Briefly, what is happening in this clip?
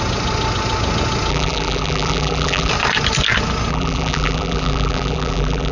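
Car engine idling low as its tyre rolls slowly over small objects on asphalt (a cardboard pill box, wax candles, a rubber ball), crushing them with repeated sharp cracks and crunches.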